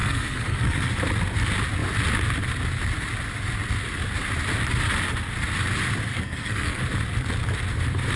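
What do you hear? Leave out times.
Wind buffeting the microphone and sea rushing along the hull of a Beneteau 40.7 sailing yacht beating into heavy weather.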